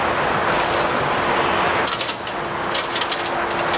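A vehicle engine running steadily, a constant hum with one pitched tone, with a quick run of light clicks about two seconds in.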